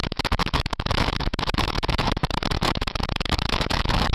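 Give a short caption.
Loud, steady rush of wind over the microphone of a camera on a motorcycle ridden at speed, with the bike's running engine mixed in beneath it.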